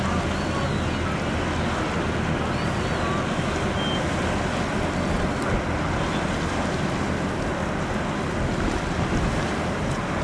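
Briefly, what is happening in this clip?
Steady wind noise on the microphone, a continuous low rumble, mixed with the wash of water.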